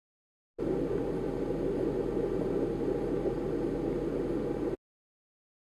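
Steady low background noise with no distinct events. It cuts in abruptly about a second in and cuts off just as abruptly about a second before the end.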